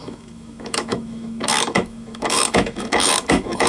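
Ratchet spanner clicking as a new shoulder bolt is wound into a lawnmower wheel's freshly re-tapped thread. It starts about one and a half seconds in with a run of sharp, uneven clicks, several a second.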